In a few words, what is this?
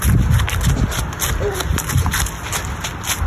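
footsteps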